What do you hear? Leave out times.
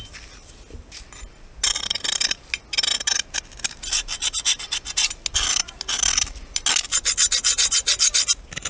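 A steel tool scraping against a rusty axe head.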